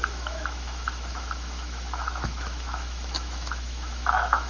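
Small plastic Bionicle parts being handled and fitted together: scattered light clicks, then a denser spell of clicking and rattling near the end, over a steady low hum.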